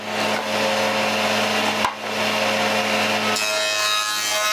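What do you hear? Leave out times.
Table saw running with a dado blade, cutting wood as a board is pushed through: a steady motor hum under the cutting noise, with several brief drops in level where the cut eases off.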